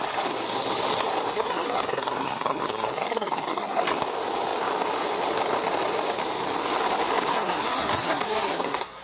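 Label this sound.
skateboard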